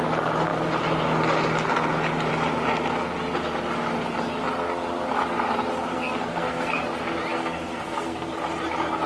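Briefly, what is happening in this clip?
Banner-towing light propeller plane droning overhead.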